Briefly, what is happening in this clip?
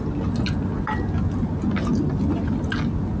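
Close-up wet eating sounds: chewing and mouth smacks, with scattered small sharp clicks.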